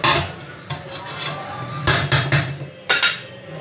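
Long metal spatula scraping and clanking against a wide metal pan while stirring chicken, about six strokes spread out over a few seconds.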